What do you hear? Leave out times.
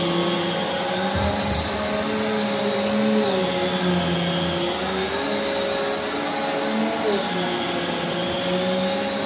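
Prolux X8 Elite backpack vacuum running steadily with its EBK360 power nozzle, vacuuming carpet.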